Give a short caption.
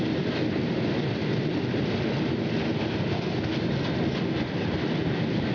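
Iron ore freight train's bogie hopper wagons rolling past close by: a steady, loud rumble of steel wheels on rail with repeated clacks over the rail joints.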